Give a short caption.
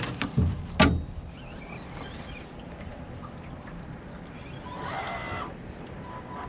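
Water lapping against a small aluminium fishing boat as it rocks, broken by sharp knocks on the boat.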